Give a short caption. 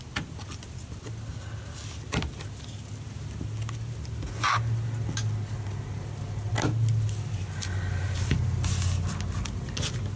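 Scissors snipping through fabric, with a few sharp clicks and the clink of metal bangles on the wrist as the hand works. A faint low hum runs underneath.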